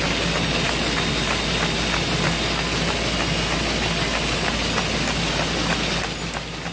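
Carton folder-gluer running: a steady mechanical hum and belt noise with a regular run of light clicks, about three a second, as the carton blanks feed through. The sound dulls and drops briefly near the end.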